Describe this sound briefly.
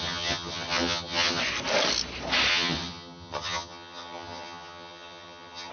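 Ratchet wrench clicking and tools scraping on metal while the oil sump drain plug is loosened.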